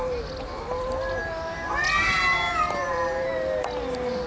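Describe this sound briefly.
Two male cats yowling at each other in a territorial standoff: long, drawn-out caterwauls that waver up and down in pitch and overlap.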